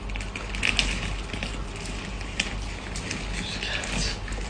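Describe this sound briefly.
Crinkling and rustling of a plastic-sleeved strip of banknotes being pulled up out of a money-pull cake, with scattered small crackles over a low steady hum.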